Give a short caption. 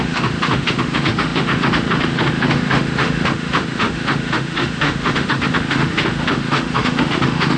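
Several steam traction engines working hard under a heavy haulage load of about 90 tons, their exhausts chuffing in a rapid, steady rhythm of beats with hissing steam throughout.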